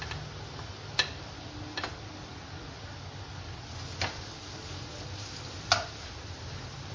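Chopped garlic frying in hot oil in a nonstick wok: a steady soft sizzle, with a handful of isolated sharp ticks scattered through it.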